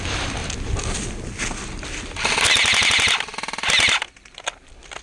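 Airsoft electric rifle, an ICS AK-74, firing on full auto: a rapid mechanical rattle of shots in a burst of just under a second about two and a half seconds in, then a second short burst about a second later. Before the bursts there is rustling and handling noise.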